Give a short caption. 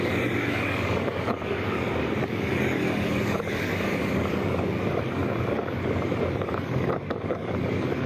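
Motorcycle engine running while riding in traffic.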